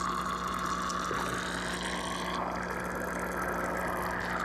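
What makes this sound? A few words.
sponge filter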